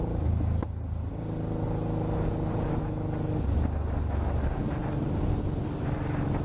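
Motorcycle engine running under the rider's own camera, with wind and road rumble, as the bike is very carefully slowed on a wet, slippery curve. The engine note shifts several times, with a short click about half a second in.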